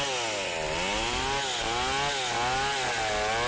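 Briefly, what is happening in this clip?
Large two-stroke chainsaw ripping lengthwise along a mahogany log in freehand milling.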